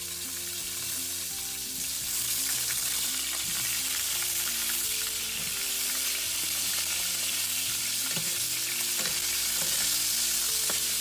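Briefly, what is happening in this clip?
Whole grape tomatoes sizzling in hot olive oil in a frying pan, with scattered sharp pops and clicks.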